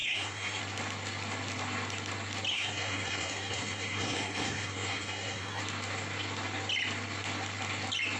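Young budgerigar giving five short chirps, each dropping in pitch, spaced out at first and coming closer together near the end, over a low steady hum.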